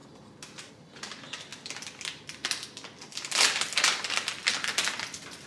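Hands rummaging among bottles and packages in a kitchen cabinet: a quick run of clicks, knocks and rustles, loudest a little past the middle.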